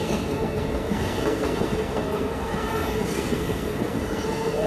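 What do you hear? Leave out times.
Amtrak passenger train passing close by.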